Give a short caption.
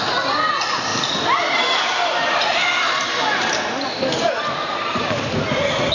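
Voices of spectators and players in a gymnasium during a basketball game, with a basketball bouncing on the hardwood court, all echoing in the large hall.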